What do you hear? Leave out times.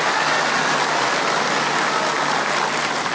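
A large audience applauding: dense, steady clapping that slowly eases off.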